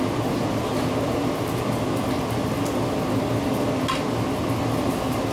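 Hot teppanyaki griddle sizzling steadily over a ventilation hum, with one sharp metallic clink about four seconds in.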